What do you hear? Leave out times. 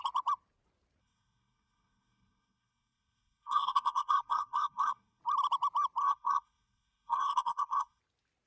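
Zebra dove calling.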